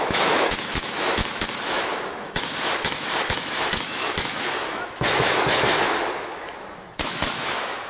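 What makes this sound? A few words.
pistol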